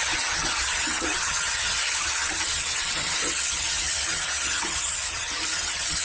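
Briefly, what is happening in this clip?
Chicken and potato pieces sizzling in hot oil in a kadai, stirred with a metal spatula that scrapes and taps against the pan.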